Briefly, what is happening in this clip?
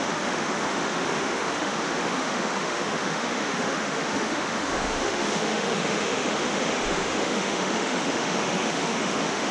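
A shallow mountain trout stream running over rocks: a steady rush of water.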